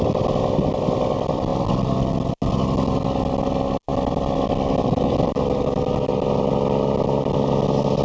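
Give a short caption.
Cummins 330 diesel engine of a Freightliner semi truck, heard from inside the cab as the truck pulls along the highway. The engine note holds steady for long stretches and breaks off a few times before settling again.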